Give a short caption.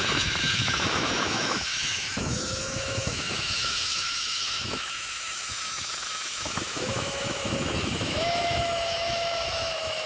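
Zipline tandem pulley running fast along the cable: a loud, steady rushing hiss, with wind rushing over the microphone. A faint thin whine comes and goes a few times.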